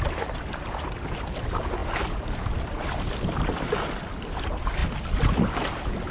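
Water splashing and lapping irregularly against a fishing kayak's hull, with wind buffeting the microphone as a steady low rumble.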